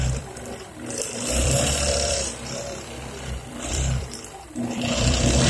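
Longarm quilting machine stitching in bursts of about a second and a half, one about half a second in and one near the end, with quieter pauses between.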